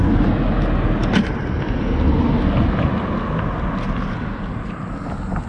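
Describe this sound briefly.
A car driving past on the bridge.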